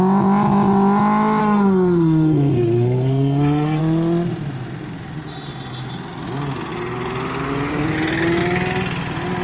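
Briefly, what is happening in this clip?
Benelli TNT 600i's inline-four engine revving hard. Its pitch climbs and drops several times.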